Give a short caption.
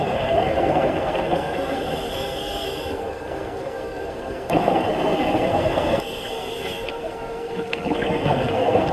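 Scuba diver breathing through a regulator underwater.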